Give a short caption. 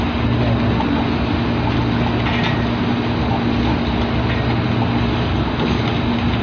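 An engine running steadily with a constant low drone and an unchanging pitch.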